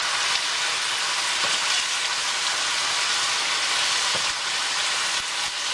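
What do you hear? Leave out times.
Sweet potato slices sizzling steadily in hot oil with brown sugar and sesame seeds, in a stainless steel pan. Short clicks of a fork and wooden spatula against the pan come now and then as the slices are turned.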